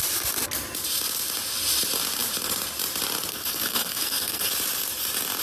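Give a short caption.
Wire-feed (MIG) welder's arc crackling steadily as a flange is welded onto an exhaust pipe section.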